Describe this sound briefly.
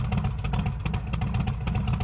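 Harley-Davidson Milwaukee-Eight V-twin with RCX 4-inch slip-on mufflers and Tormentor headers without a catalytic converter, heard at the tailpipes: it fires up and settles into a loud, pulsing idle.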